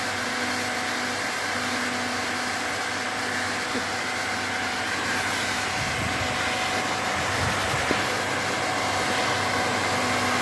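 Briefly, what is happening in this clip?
Snowmaking machine (snow cannon) running: a steady fan-like whir with a hum and a hiss of spray, growing gradually louder.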